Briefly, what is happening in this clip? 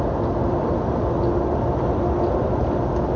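Steady drone of a heavy truck on the move, heard from inside the cab: engine and road noise with a constant hum.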